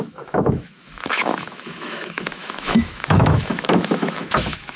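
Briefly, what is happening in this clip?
Handling noise of a strap being worked around a plywood box in a pickup's bed: irregular knocks, clicks and rustles.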